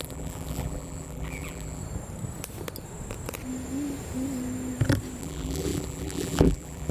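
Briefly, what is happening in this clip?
Wood fire crackling and popping in a clay mud stove, with sharp knocks as a string-tied bundle of taro leaves is pushed into the flames to roast. A steady high insect buzz runs over it.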